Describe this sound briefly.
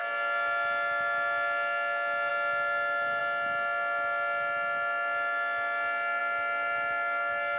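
Federal Signal 3T22 three-tone outdoor warning siren finishing its wind-up.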